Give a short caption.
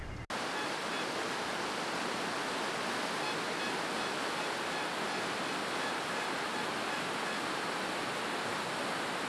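Water rushing steadily under a small concrete bridge, churning white, with the river running high on released water.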